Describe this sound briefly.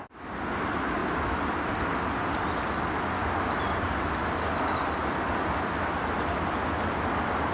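Steady rush of river water running over shallow rapids, broken by two short gaps.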